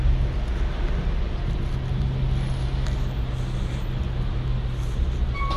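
A vehicle engine idling, a steady low hum, with a brief high tone about five seconds in.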